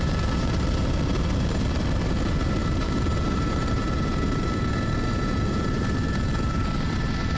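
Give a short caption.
Helicopter in flight heard from inside the cabin: a steady rotor and engine drone with a thin, high steady whine on top.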